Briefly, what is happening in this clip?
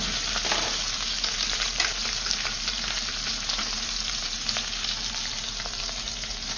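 Tortilla strips and peppers sizzling in oil in a nonstick wok, stirred and scraped with a slotted spatula, with small clicks from the strokes.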